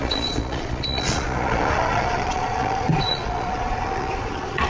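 Electric induction hob's touch controls beeping three times, short and high, as it is switched on. About two seconds in the hob starts running with a steady tone. A knock comes about three seconds in and a few taps near the end.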